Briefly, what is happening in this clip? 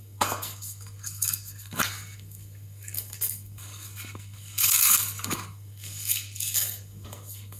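Glitter and sequins shaken out of small plastic cases into a glass dish, and the cases handled.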